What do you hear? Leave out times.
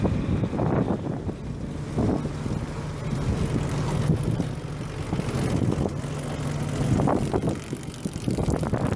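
An engine running at a steady speed under heavy wind buffeting on the microphone.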